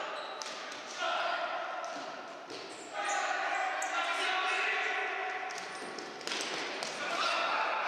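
Futsal match in an echoing sports hall: players calling out, with the ball struck sharply a few times and ringing off the hall.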